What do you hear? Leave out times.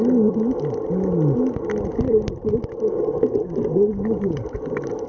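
A muffled voice heard through water, its pitch wavering up and down, over a bed of fine crackling ticks.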